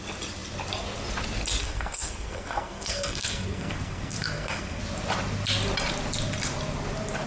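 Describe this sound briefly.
A person eating spicy black bean noodles close to the microphone: wet chewing and slurping with many short, scattered smacks and clicks of the mouth.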